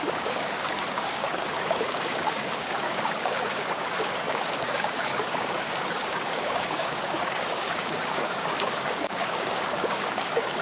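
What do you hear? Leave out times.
A steady, even hiss like running water, unchanging and unbroken throughout.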